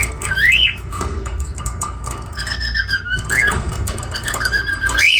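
Rosy-faced lovebird chirping and squawking. There are a few rising and falling chirps at the start, a run of quick short chirps around the middle, and one loud shrill squawk near the end. Light clicks of beak and claws on the wire cage run under the calls.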